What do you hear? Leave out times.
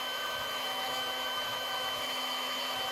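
CNC router spindle with a conical V-bit engraving olive wood: a steady high whine over the noise of the cut.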